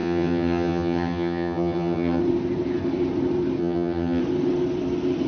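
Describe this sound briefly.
A steady mechanical hum holding two even low tones throughout.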